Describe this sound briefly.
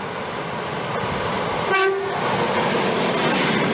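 ED4M electric multiple unit approaching, its running noise growing steadily louder.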